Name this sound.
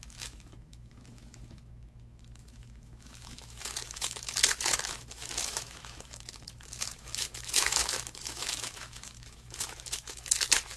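foil wrapper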